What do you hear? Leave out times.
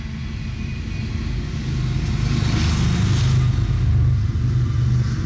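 A freight train passing close: steel wheels rolling on the rails.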